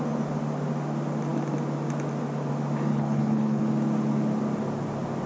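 A steady low mechanical hum with a hiss behind it.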